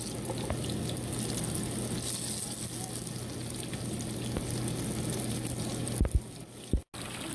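Eggplant strips sizzling in hot oil in a frying pan, with scattered small crackles and a steady low hum underneath. Two dull knocks come near the end, then after a brief break tofu cubes sizzle in oil.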